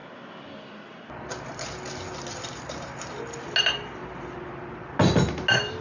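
Glass mixing bowl clinking as it is handled: a quick pair of light clinks a little before the middle, then two louder ringing knocks half a second apart near the end.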